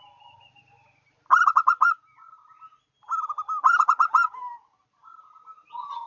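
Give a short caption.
Zebra doves (perkutut) cooing.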